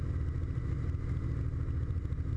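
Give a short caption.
Cessna T206's turbocharged six-cylinder piston engine and propeller, heard from inside the cockpit at low landing power with wind rush.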